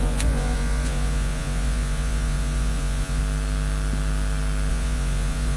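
Steady electrical mains hum from the microphone and sound system, with a single faint click about half a second in.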